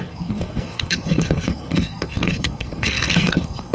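Clicks and rattles of a Fly Wing FW450 RC helicopter's battery tray being pulled out of its frame by hand: a sharp click about a second in, then a cluster of clicks near the end.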